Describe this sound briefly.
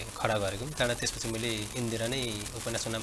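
A man speaking Nepali in conversation: continuous talk with no other sound standing out.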